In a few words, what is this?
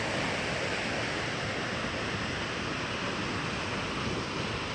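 rushing water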